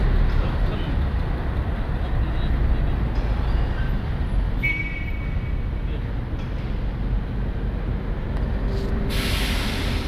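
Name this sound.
wind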